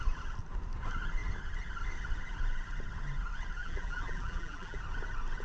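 A boat motor running steadily, with wind buffeting the microphone and a few faint ticks.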